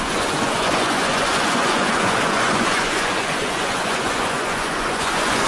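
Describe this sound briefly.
Ocean surf breaking and washing up on a sandy beach.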